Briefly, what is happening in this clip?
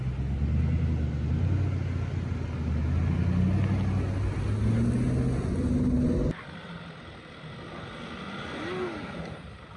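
Nissan Patrol 4WD engine working under load as it crawls through deep sandy ruts.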